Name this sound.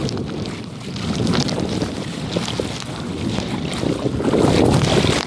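wading water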